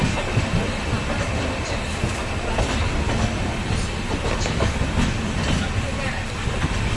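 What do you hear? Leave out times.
Passenger train coach running along the track, heard from an open window: a steady low rumble of the wheels on the rails, with scattered sharp clicks.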